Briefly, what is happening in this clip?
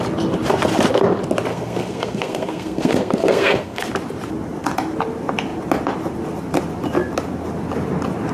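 Handling noise from work on an EPP foam model wing: scattered small clicks, taps and rustles from hands and a small screwdriver.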